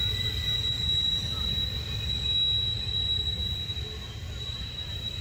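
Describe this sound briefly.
Double-stack intermodal well cars rolling past on the tight Horseshoe Curve, a steady low rumble with a high-pitched steady wheel-flange squeal.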